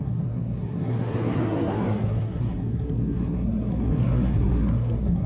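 Boeing B-29 Superfortress's radial piston engines droning in a low flypast. The noise swells about one and a half seconds in and again near the end.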